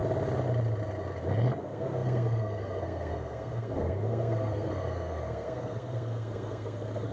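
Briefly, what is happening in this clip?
Exhaust of a 1996 Lincoln Town Car's 4.6-litre V8 through single-chamber mufflers, heard at the tailpipe: a steady idle.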